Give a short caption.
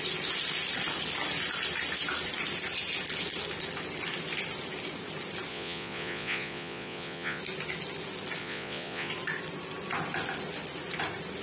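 Eggplant pieces frying in hot oil in a pan: a steady crackling sizzle, with a few louder sharp crackles and clicks as the pieces are turned and lifted with metal tongs and a slotted spoon.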